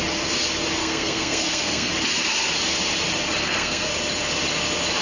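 Steady machinery hum of a hydraulic sink-drawing press running in a metal-pressing workshop. A low steady tone fades out a little after one and a half seconds in, and there are a few short hisses, the clearest one a little past one and a half seconds in.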